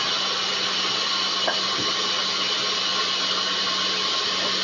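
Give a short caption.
Vertical band saw running steadily while cutting pine: a constant hum with the hiss of the blade sawing through the wood.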